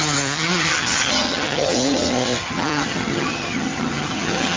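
Dirt-bike engines revving hard, the pitch climbing and falling with the throttle, with quick sharp revs about one and a half and two and a half seconds in.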